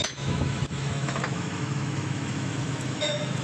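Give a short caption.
Hand hammer striking a metal part of a Suzuki Jeep manual steering box on a steel plate.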